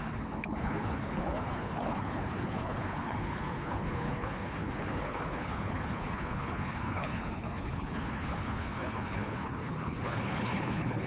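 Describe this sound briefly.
Single-cylinder two-stroke gasoline engine (MVVS 58) of a large radio-controlled aerobatic plane running at low power in flight.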